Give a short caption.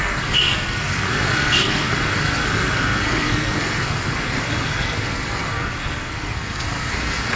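Dense road traffic of motor scooters and cars running in slow traffic, heard from within it as a steady low rumble of engines and tyres.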